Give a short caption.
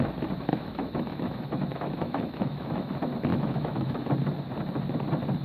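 Steady rain: a dense patter of drops over a low rushing noise.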